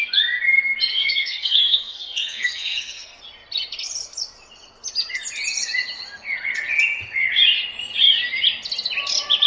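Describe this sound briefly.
A flock of small birds chirping and twittering without a break, many short overlapping calls.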